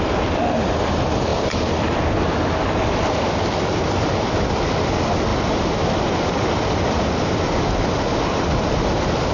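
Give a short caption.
Steady rushing and splashing of pond aerators churning the water.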